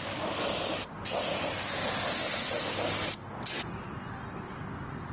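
Compressed-air paint spray gun hissing as it sprays paint, with a brief break about a second in, then a long spray that stops after about three and a half seconds, followed by one short squirt.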